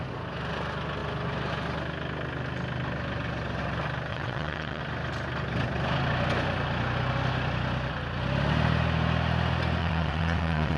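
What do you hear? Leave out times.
Kubota tractor's diesel engine running under load as it grades and pushes soil, its note stepping up and down as the work varies.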